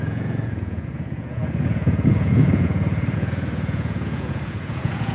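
Motorcycle engine running steadily while being ridden, its firing pulses heard throughout, with a brief louder swell a little over one and a half seconds in.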